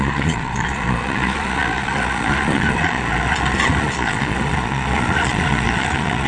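Komatsu D85 crawler bulldozer's diesel engine running steadily under load as it pushes earth with its blade, with scattered faint clanks from the machine.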